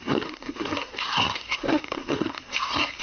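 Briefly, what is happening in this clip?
Hard clear ice being bitten and chewed close to a clip-on microphone: a continuous run of sharp, rapid crunches.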